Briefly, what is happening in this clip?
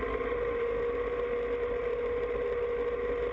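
John Deere 2305 compact tractor's three-cylinder diesel engine running steadily as the tractor drives, heard from on board.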